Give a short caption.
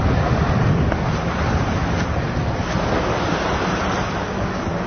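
Small waves breaking and washing up on a sandy beach.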